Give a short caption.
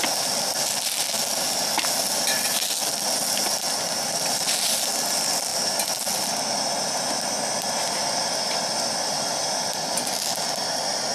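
Oil sizzling and crackling on a hot seasoned iron plate over the steady rush of a SOTO ST-301 gas single burner.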